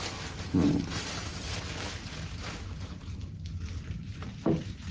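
Plastic bubble-wrap packaging crinkling and rustling as a camera grip is pulled out of it, fading after about three seconds. A short, sharper sound comes about a second in and a louder one near the end.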